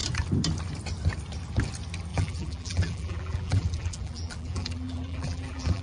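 Wet squelching of a hand squeezing and turning raw chicken breasts in a thick yogurt-and-spice marinade, with irregular soft clicks and smacks, over a steady low hum.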